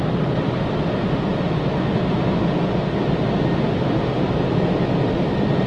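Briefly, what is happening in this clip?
Automatic car wash running, heard from inside the car cabin: a steady, even rushing rumble that does not let up.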